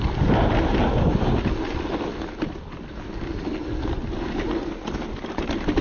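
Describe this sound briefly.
Wind buffeting the microphone over the rumble and clatter of an electric mountain bike riding fast over rough trail, with frequent small knocks and rattles from the bike.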